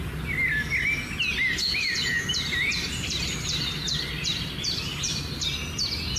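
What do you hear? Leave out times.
A chorus of small birds chirping and twittering, many quick high chirps overlapping, over a low steady background hum.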